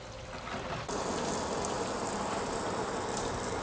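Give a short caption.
Water spraying from a garden hose nozzle onto river pebbles.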